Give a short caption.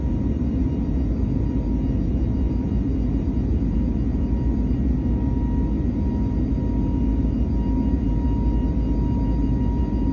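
Airbus A321neo's jet engines at take-off thrust: a loud, steady rumble with a steady high whine on top.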